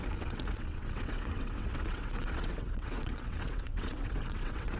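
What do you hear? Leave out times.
Mountain bike ridden down a dirt trail, with a steady rush of wind on the microphone, the tyres crunching over the ground, and frequent clicks and rattles from the bike over bumps.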